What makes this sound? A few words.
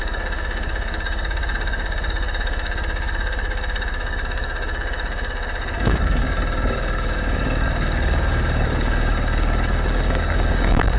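go-kart engine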